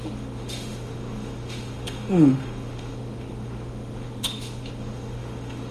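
A woman tasting sauce from a spoon makes one short 'mmm' about two seconds in, falling in pitch, with a few faint mouth clicks. A steady low hum runs underneath.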